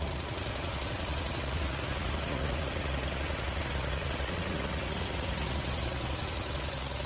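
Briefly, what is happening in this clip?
Small petrol engine of a hot-air balloon inflator fan running steadily, with a rapid low pulsing.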